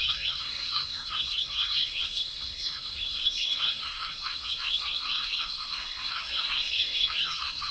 種瓜路4-2號, Puli Township - Early morning
Birdsong, Chicken sounds, Frogs chirping, Early morning